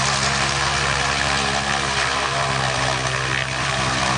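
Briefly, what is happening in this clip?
Zivko Edge 540 aerobatic plane's Lycoming six-cylinder engine and propeller running at low power while taxiing, a steady even drone.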